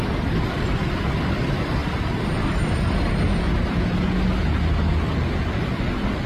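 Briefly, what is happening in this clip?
Steady road traffic noise: engines of cars, trucks and buses idling and passing.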